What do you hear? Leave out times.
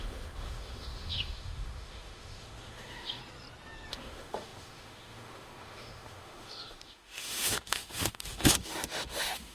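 Knife scraping and knocking on a wooden cutting board as a whole salmon trout is cleaned.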